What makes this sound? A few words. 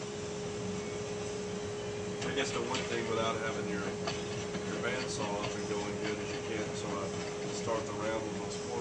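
mallet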